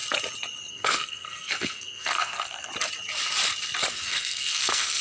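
Footsteps crunching over stones and dry leaves: irregular clicks and crackles, over a faint steady high-pitched tone.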